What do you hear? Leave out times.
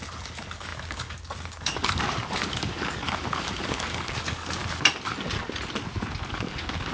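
Hooves of a string of pack mules clip-clopping and scraping irregularly on a rocky trail, busiest through the first two-thirds. Near the two-thirds mark there is a brief run of four quick, high, falling chirps.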